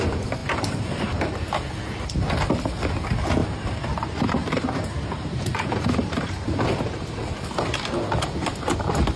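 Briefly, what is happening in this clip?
Packing-line noise: irregular clatter and knocks of trays, boxes and parts being handled, over a steady low machine rumble.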